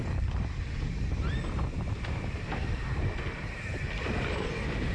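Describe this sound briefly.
Mountain bike ridden fast over a dirt trail: wind buffeting the microphone over the rumble of the tyres, with a few knocks and rattles from the bike. A steady high whine runs through most of it.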